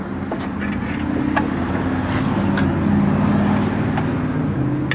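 A motor running steadily in the background, its low hum wavering in pitch and dropping slightly near the end, with a few light clicks of wires and a clip being handled.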